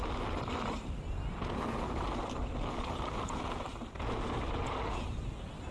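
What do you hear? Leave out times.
Wind rushing over a bike-mounted camera's microphone and knobby tyres rolling fast over a dirt trail as a mountain bike descends, with the bike rattling over the rough ground.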